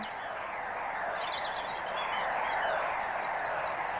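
A bird chirping over a steady outdoor hiss, in a run of quick falling chirps about three a second.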